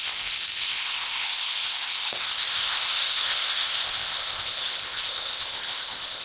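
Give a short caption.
Tuna cubes and vegetables sizzling in hot oil on a black sizzling plate, a steady hiss with scattered pops.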